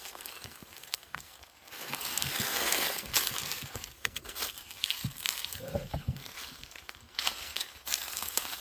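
Rustling and crackling of leaves and plant stems in forest undergrowth as someone pushes through and handles the plants, with scattered sharp snaps and a louder swishing rush about one and a half seconds in.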